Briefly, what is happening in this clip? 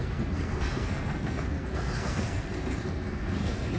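Double-stack intermodal freight cars rolling past at speed: a steady, loud rumble of steel wheels on rail, with repeated clatter as wheel sets pass over the rail joints.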